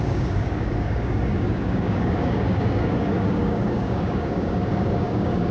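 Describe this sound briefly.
Tunnel car wash machinery running, heard from inside a car in the wash: a steady whooshing noise with a low, even drone under it.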